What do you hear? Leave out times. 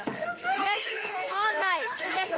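Several voices talking over one another: chatter.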